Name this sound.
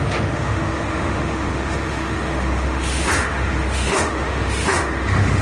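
crate securing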